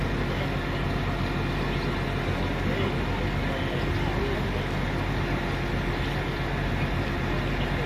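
Diesel multiple unit's engine running with a steady low drone as the train rolls slowly toward the platform.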